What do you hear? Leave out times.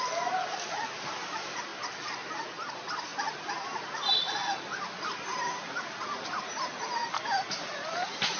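Young puppies whimpering: a string of short, high-pitched cries that rise and fall, one after another.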